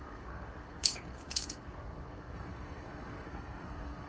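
Cotton fabric rustling as it is bunched and pinned by hand, with a few short crisp rustles about a second in and again half a second later, over a faint low room hum.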